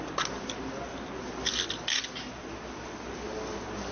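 Small metal coins clinking as they are handled: a single click just before half a second in, then a quick cluster of sharper clinks about two seconds in.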